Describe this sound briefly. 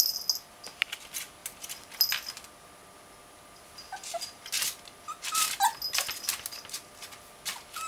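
Puppy whimpering in strings of short, high-pitched whines and yelps that come in bursts.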